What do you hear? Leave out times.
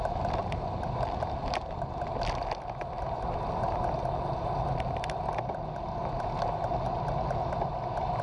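Steady rush of wind and road noise on a bicycle-mounted action camera riding at speed.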